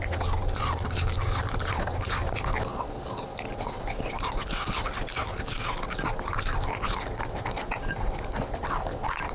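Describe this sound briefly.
Corgi chewing and biting its raw food close up, wet chews broken by sharp, irregular crunches.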